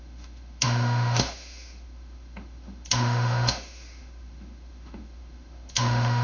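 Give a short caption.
Vacuum pump of a desoldering gun buzzing in three short bursts, each ending with a sharp click, as it sucks molten solder off relay pins on a circuit board.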